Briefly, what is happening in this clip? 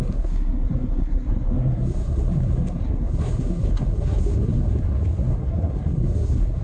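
Car driving, with a steady low road and engine rumble heard from inside the cabin.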